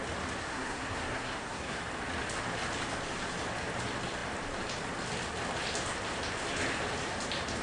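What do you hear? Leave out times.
Steady rain from a thunderstorm, falling as an even hiss with scattered louder drops ticking on a hard surface.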